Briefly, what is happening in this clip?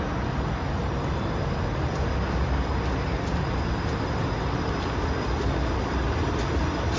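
Bombardier Flexity Outlook low-floor streetcar rolling slowly past on the loop track: a steady low rumble of the car in motion, with a few faint clicks.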